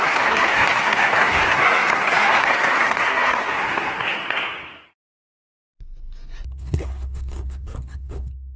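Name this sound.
applause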